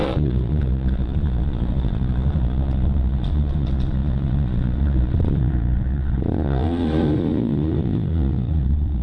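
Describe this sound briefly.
Motorcycle engine running under way, revving up and changing gear several times.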